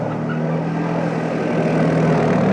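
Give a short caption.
Suzuki KingQuad 750 ATV's single-cylinder engine running under throttle at fairly steady revs as the quad spins circles on snow and ice.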